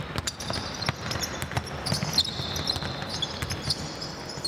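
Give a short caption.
Indoor basketball game: a basketball bouncing on the hardwood court, many short high sneaker squeaks, and players' voices, all echoing in a large hall.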